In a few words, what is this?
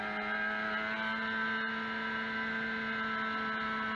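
snowmobile engine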